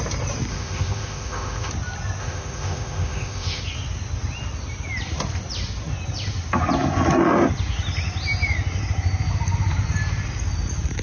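Gill net being hauled by hand over the side of a canoe out of a river: water dripping and splashing off the mesh, with one louder splash about seven and a half seconds in. Birds chirp in the background.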